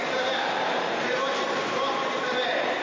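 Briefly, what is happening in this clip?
Indistinct chatter of many voices echoing in a large sports hall, steady, with no single voice standing out.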